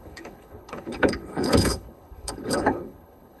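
Small benchtop wood lathe's tailstock being wound back by its handwheel and the turned wooden stick taken off between the centres: a few irregular mechanical clicks and scrapes.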